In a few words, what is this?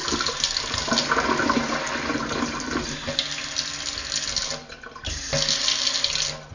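kitchen faucet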